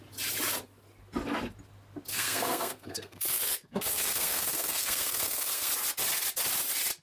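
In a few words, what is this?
air blow gun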